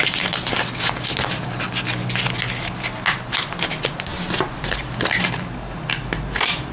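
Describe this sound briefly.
Paper banknotes (US twenty-dollar bills) handled, folded and tucked into a small envelope: irregular crisp rustles and paper snaps.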